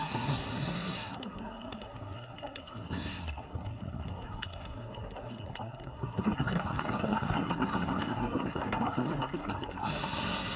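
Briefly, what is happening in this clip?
Scuba diver breathing through a regulator underwater.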